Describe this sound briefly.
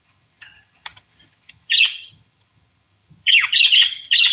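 Pet budgerigars calling with short, harsh chirps.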